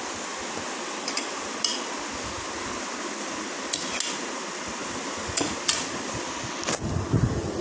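A steel spoon knocking and clinking against a plastic bowl, several sharp separate taps. Near the end come louder bumps and rumbling from handling, with the loudest knock among them.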